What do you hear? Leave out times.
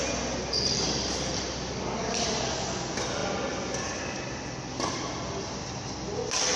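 Badminton rackets striking a shuttlecock in a rally.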